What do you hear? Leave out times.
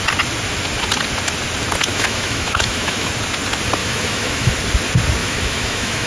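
Scattered small clicks and rustles of a plastic zip-lock bag and a round magnetic hook plate being handled.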